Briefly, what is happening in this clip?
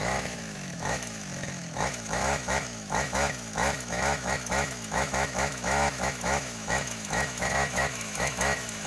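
Backpack brush cutter's small petrol engine blipped on and off the throttle in a rhythm to play a 'tune'.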